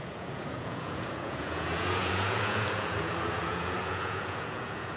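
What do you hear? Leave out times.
City street traffic: cars passing.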